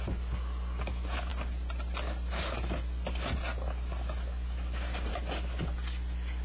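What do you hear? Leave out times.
A cardboard box and a plastic-cased baseball display being handled and unpacked: scattered rustles, clicks and light knocks.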